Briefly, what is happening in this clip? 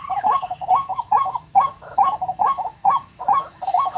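White-breasted waterhen calls.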